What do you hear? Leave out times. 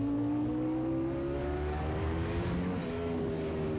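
Ducati Panigale V4's V4 engine through an Akrapovic GP exhaust, heard from the saddle while riding.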